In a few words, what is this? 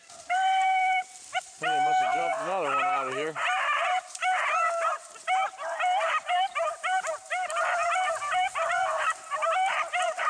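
hound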